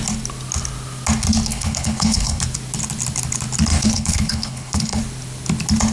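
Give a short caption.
Typing on a computer keyboard.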